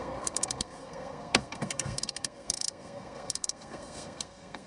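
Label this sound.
head unit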